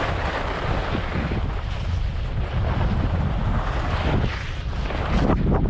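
Wind buffeting a GoPro Hero 12's microphone on a ski run, a steady low rumble, with skis hissing over the snow in swells that rise and fall.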